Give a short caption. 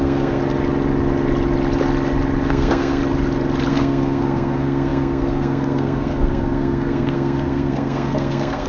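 Boat engine running steadily with a low hum.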